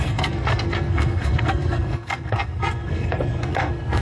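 Pizza being cut on a wooden board: a blade scraping and crunching through the crust onto the wood in short, irregular strokes, about two or three a second, the strongest near the end.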